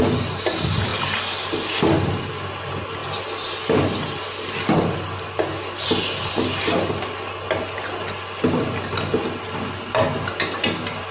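Beef cubes frying in hot oil in an aluminium karahi, stirred with a wooden spatula: a soft sizzle under irregular knocks and scrapes of the spatula against the pan.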